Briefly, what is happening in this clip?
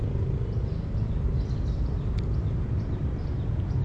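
A cat crunching and chewing dry kibble, a steady run of rapid small crunches.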